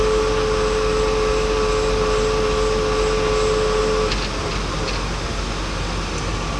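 Crawler piling rig running at a steady idle with a high steady whine that cuts off a little past halfway, then a few light clicks; no hammer blows land.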